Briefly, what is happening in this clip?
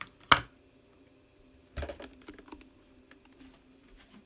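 Handling noise as a disc is lifted off a record-cutting lathe's platter: irregular clicks, taps and light knocks in quick runs.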